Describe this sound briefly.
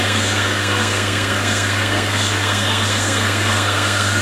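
Steady electrical hum and drone of household appliances running together, with a hiss over it and faint regular ticking.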